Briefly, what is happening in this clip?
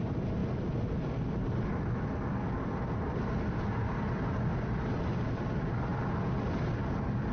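Steady road noise inside a car cabin driving at highway speed.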